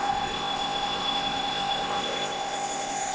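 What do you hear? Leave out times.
A jet aircraft engine running, a loud, steady whine with fixed high tones over a rushing noise.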